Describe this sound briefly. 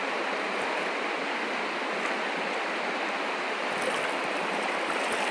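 Shallow river water running steadily over stones, an even rushing noise.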